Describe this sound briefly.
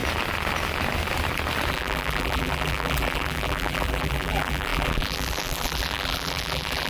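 Steady rain falling on the standing water of a flooded rice field.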